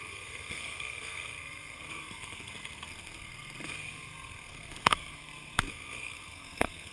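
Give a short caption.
Dirt bike engine heard from the rider's helmet, its pitch rising and falling again and again as the throttle is worked over rough trail.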